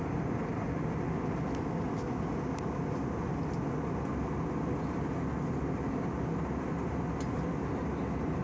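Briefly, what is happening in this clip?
Steady cabin noise of an Airbus A320 airliner in flight, heard at a window seat: the jet engines' drone and the rush of air along the fuselage.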